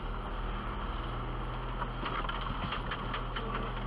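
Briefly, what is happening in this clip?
Jeep engine running steadily at low revs as it crawls down a rocky, rutted off-road trail, with scattered knocks and rattles.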